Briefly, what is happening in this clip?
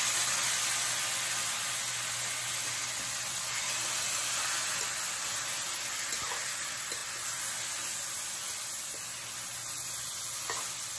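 Chicken pieces with onions and peppers sizzling steadily in a wok while being stirred, the utensil scraping and tapping against the pan now and then.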